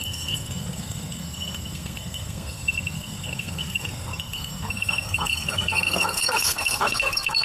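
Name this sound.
dog bell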